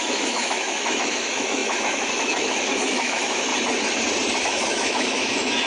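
Express train's passenger coaches rushing past at speed, wheels clattering over the rail joints in a quick, continuous clickety-clack.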